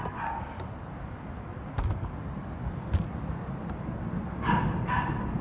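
A dog barking: a quick run of two or three barks at the start and another near the end, with a couple of sharp clicks between them over a steady background hiss.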